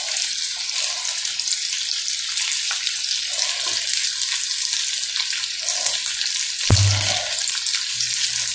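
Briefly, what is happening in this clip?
Browned sausage with freshly added chopped green pepper and onion sizzling and crackling in a nonstick skillet, a steady hiss as the vegetables soften in the fat.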